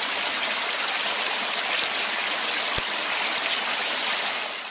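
Small waterfall: a steady rush of water spilling over a rock ledge, with a single sharp click about three seconds in. It fades out at the end.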